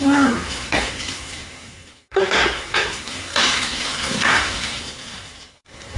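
A metal spoon stirring a drink in a glass jug, clinking against the glass about five times at uneven intervals.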